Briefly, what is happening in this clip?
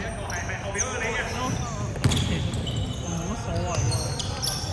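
Basketball bouncing on a hardwood court during live play, a series of sharp knocks as it is dribbled up the floor, under players' voices and calls in a large sports hall.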